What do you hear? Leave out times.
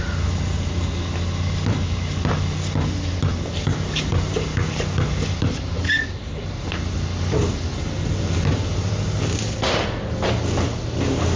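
An engine running steadily.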